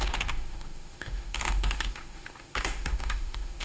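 Computer keyboard being typed on: faint key clicks at irregular intervals.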